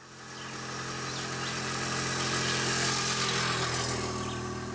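A steady, low engine hum fading in over about the first second, with a few short bird chirps over it.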